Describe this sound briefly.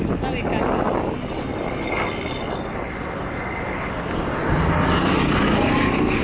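Road traffic on a town street: cars and motorbikes passing.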